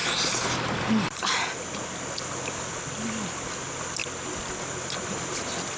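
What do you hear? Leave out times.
A person eating cooked fish by hand.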